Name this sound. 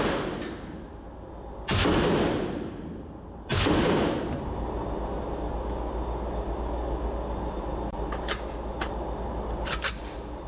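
rifle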